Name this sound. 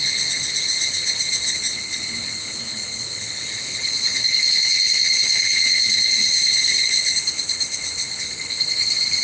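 cicada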